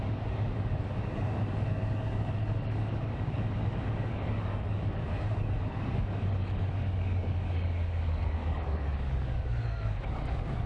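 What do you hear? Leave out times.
Kawasaki Z900's inline-four engine running under way at a steady cruising speed, with wind and road rush.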